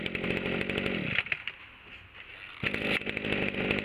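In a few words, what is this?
brush cutter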